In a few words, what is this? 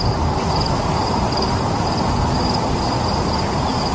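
ambience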